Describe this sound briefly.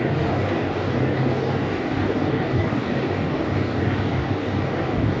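Steady hum and rushing air noise of a running fan, with a low drone that swells and fades slightly.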